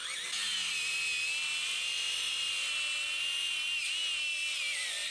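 Angle grinder cutting through hard, steel-reinforced rubber mat, a steady high whine that sags under load at first, picks up about half a second in, and sinks again near the end. The rubber doesn't cut well with the grinder.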